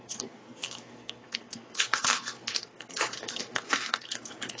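Plastic wrapping on a one-pound package of ground beef crinkling and tearing as it is peeled open by hand, a run of irregular crackles that grows busier about two seconds in.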